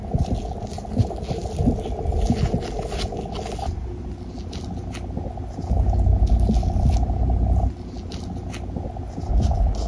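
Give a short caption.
Close-up handling sounds of gloved hands wrapping seasoned rice in soft, washed aged-kimchi cabbage leaves: small wet, sticky clicks and squishes of rice and cabbage, over a steady faint hum. The background changes abruptly a few times.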